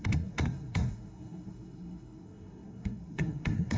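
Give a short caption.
A plastic colander being knocked against the rim of a cooking pot to shake cooked rice out.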